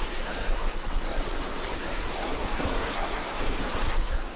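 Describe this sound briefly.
Steady rush of water, like breaking surf or falling water, with wind buffeting the microphone as a low rumble.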